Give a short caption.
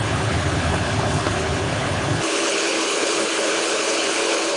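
Steady rushing roar of gas burners under a kettle of boiling beer wort.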